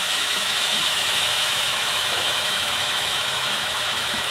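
Tamarind liquid cooking in hot sesame oil in a kadai, a steady sizzling hiss.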